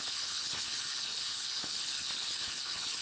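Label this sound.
wind-up toy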